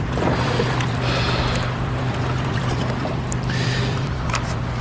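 Kayak moving through the water: water swishing along the hull in a few surges over a steady low hum.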